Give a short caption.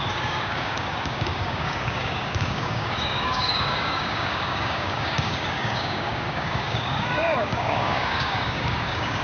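Din of a large hall full of volleyball courts: many voices talking and calling at once, with scattered sharp knocks of volleyballs being hit and bouncing.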